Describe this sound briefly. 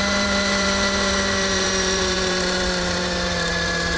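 Radio-controlled model helicopter's small engine and rotor running with a steady whine.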